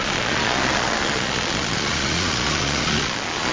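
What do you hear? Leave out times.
Kawasaki Z750S inline-four with a Nojima racing exhaust pulling away and accelerating.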